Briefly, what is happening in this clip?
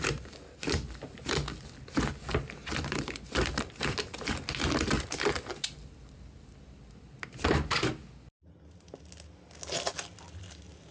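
Slime being squeezed, kneaded and pulled apart by hand, giving dense runs of sticky pops, clicks and crackles.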